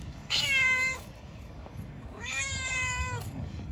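Tabby cat meowing twice, two drawn-out meows of about a second each, the second a little longer.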